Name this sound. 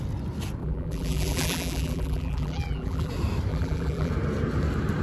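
cat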